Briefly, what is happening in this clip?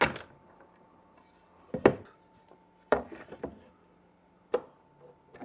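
Handling noise of a CNC wasteboard slat being swapped: a T-handle hex key loosening and tightening the hold-down bolts, and MDF slats knocking against the aluminium rails.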